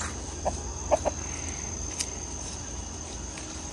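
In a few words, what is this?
chicken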